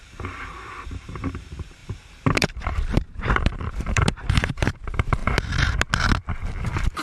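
An alligator's jaws clamping on and knocking against a camera held in shallow water: a run of sharp clicks and knocks from about two and a half seconds in, over a low rumble of water against the microphone, which stops abruptly near the end.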